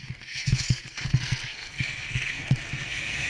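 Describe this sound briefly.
Skis running at speed over chopped snow, heard through a helmet camera.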